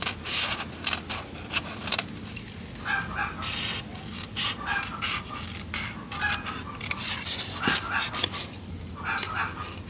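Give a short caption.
Scissors snipping through a white disposable clamshell lunch box along its hinge.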